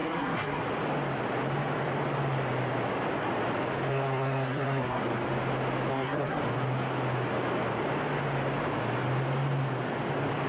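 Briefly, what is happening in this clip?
Rushing creek water over rocks, with a rock-crawler buggy's engine running at low revs under it, rising and falling as the throttle is worked to crawl over boulders and into the creek.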